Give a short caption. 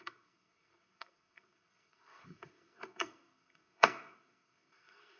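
Sparse small clicks and knocks from hands fitting a metal camera clamp, ball-head mount arm and mount screw, and pushing a DC barrel plug into the ventilator's socket.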